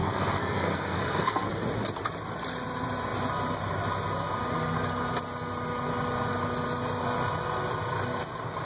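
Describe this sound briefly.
Tractor engine running, heard from inside the cab, its note shifting up and down several times as the engine speed changes.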